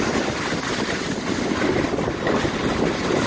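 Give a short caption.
Wind buffeting the microphone of a camera carried by a skier moving downhill, mixed with the hiss of skis sliding over packed snow, rising and falling with speed.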